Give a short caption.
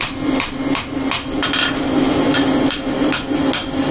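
Hand hammer striking a red-hot steel knife blade, forged from an old rasp, on an anvil.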